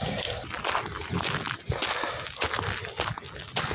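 Footsteps of a person walking: a faint, uneven series of steps, about one or two a second.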